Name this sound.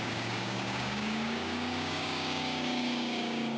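race car engine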